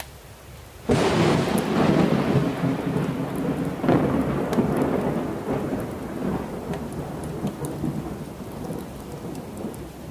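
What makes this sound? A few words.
thunderstorm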